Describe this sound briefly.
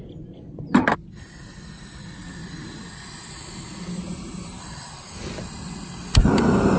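Jetboil gas stove set up by hand with a few small clicks and knocks.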